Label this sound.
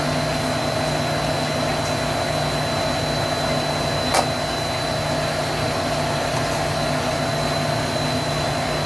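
machine hum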